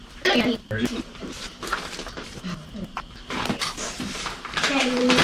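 Indistinct voices in a garage, with scattered small clicks and knocks of handling.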